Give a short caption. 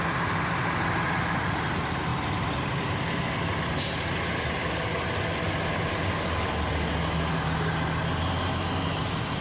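A fire ladder truck's diesel engine runs loudly and steadily close by, a constant low drone.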